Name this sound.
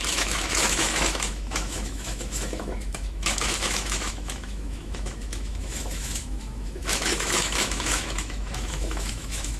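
plastic bag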